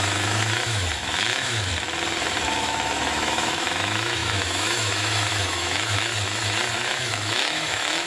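Hot saw, a racing chainsaw powered by a converted vehicle engine, running hard and loud; its engine pitch dips and recovers several times as it loads up and frees, as in a cut through a log.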